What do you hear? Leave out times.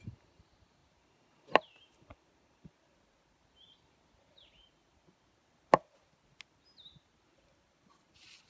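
Birds chirping over a steady outdoor background hush.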